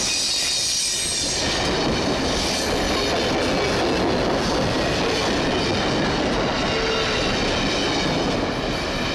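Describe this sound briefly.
Amtrak passenger cars rolling past at close range: a steady loud rumble of steel wheels on rail, with clicking over rail joints and a high, thin wheel squeal.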